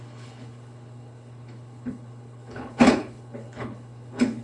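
A few short knocks and clunks as the benchtop oscillating spindle sander's tilting table is handled and adjusted, the loudest about three seconds in, over a steady low hum.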